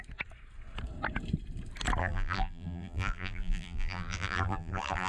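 Water sloshing and gurgling with bubbles, heard underwater just below the surface, with many sharp clicks and crackles.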